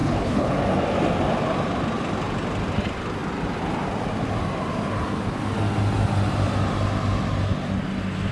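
A Kia Bongo 3 driving on the road: a steady engine drone under tyre and road noise, with a few light knocks near the end.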